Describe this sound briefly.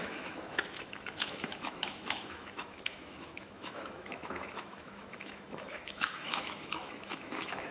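Close-miked eating sounds: a man chewing and smacking mouthfuls of rice mixed with tomato-and-egg stir-fry and pork, with small clicks from chopsticks on the ceramic bowl.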